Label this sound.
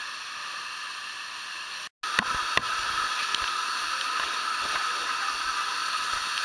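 waterfall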